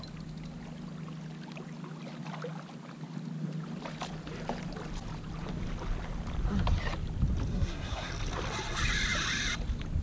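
Wind buffeting the microphone over a low rumble, with water sloshing and lapping against a kayak hull on choppy open ocean; a brief hissing wash of water comes about eight seconds in.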